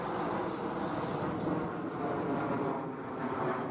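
Fire engine's diesel engine running steadily in the station bay. A car passes close by in the first couple of seconds, its hiss fading out.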